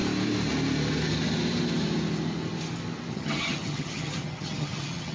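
A motor vehicle engine going by, loudest at first and fading away over a few seconds. A brief noise about three seconds in.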